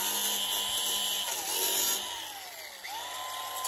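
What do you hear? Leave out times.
DeWalt angle grinder running with its disc on steel, cleaning the metal off ahead of tack welding.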